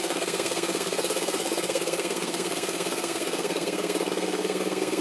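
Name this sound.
table saw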